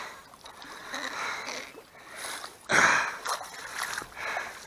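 An arrowed carp splashing in shallow water as it is hand-lined in on the bowfishing line, in several bursts with the biggest splash about three seconds in.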